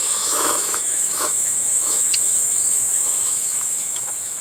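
Steady high-pitched chirring of insects, with a man slurping noodles about half a second and again about one and a half seconds in.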